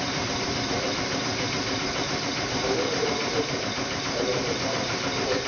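Steady mechanical hum from a stationary Tobu 6050 series electric train's onboard equipment, with a short hiss near the end.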